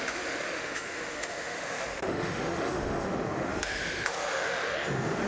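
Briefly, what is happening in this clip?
Skateboard wheels rolling on a concrete floor in an indoor skatepark hall, with scattered clacks of the board popping and landing and the board sliding on a ledge box.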